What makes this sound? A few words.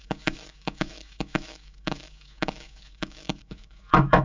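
footsteps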